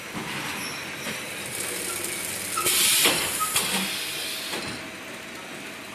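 Automatic L-sealer shrink wrapping machine running, with a steady mechanical clatter and a few sharp clicks. A short, loud hiss comes about three seconds in.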